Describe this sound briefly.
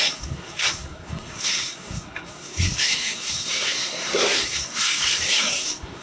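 Leafy greens and a thin plastic bag rustling and crinkling in short, irregular bursts as the leaves are picked over by hand.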